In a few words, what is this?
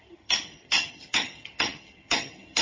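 hammer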